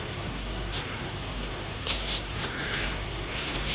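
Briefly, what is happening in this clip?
Marker tip rubbing on cardstock in quick, short colouring strokes: several runs of faint scratchy strokes with pauses between them.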